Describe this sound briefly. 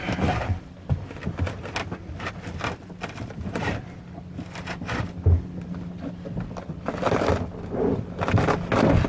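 Trim strip being pulled off a shuttle bus's overhead luggage bin: irregular clicks, snaps and knocks, with a few louder knocks scattered through.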